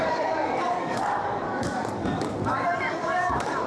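Sports chanbara swords (air-filled foam blades) striking in a bout: several sharp smacks, a cluster of them around one and a half seconds in and another near the end, over a hall of voices.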